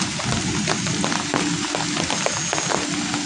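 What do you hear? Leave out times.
Light rain: a soft steady hiss with many scattered raindrops ticking at irregular intervals, a few of them louder.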